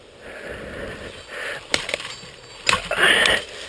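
Machete chopping through brush: two sharp strikes about a second apart, the second followed by a short burst of noise.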